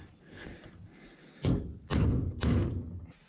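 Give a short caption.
Hammer blows on a socket, driving the outer race of a double cardan drive shaft's CV centering ball into its yoke. About ten uneven strikes, some in quick pairs or threes.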